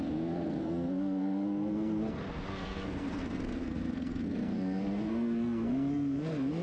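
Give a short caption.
Yamaha YZ125X's 125cc two-stroke single-cylinder engine being ridden hard, its pitch climbing under throttle and dropping again and again.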